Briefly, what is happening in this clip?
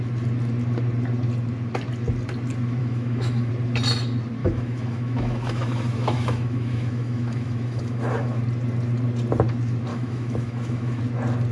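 Pastry blender mixing cake batter in a glass bowl, with irregular scrapes, taps and clinks against the glass, over a steady low hum.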